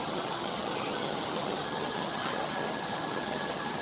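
Steady, loud hiss of steam escaping from LMS Coronation Class Pacific steam locomotive 46233 'Duchess of Sutherland' as it stands at the platform.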